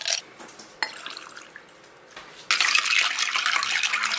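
A couple of ice cubes clink into a glass mug, then, from a bit past halfway, water pours steadily over the ice.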